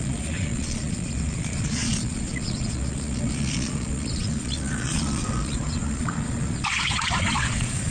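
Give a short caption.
Splashing in shallow, muddy rice-paddy water, a fish thrashing at the surface.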